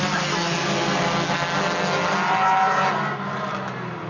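A pack of Outlaw-class stock cars racing past at close range, their engines running hard together at full throttle. The sound drops off about three seconds in as the pack moves away down the track.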